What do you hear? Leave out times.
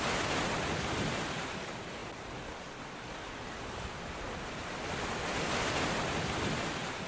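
Ocean surf.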